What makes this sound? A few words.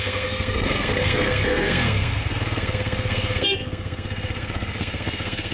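motorcycle engine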